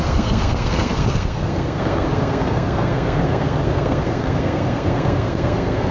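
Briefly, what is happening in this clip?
Off-road vehicle driving along a dirt trail: steady engine and tyre noise, with wind buffeting a microphone mounted on the outside of the vehicle.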